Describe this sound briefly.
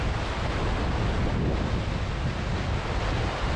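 Loud, steady rush of sea surf breaking over a rocky shoreline, mixed with wind buffeting the microphone.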